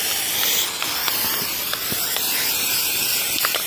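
Aerosol can of textured truck bed coating spraying in a steady hiss, laying on a heavy coat. A few short ticks come near the end.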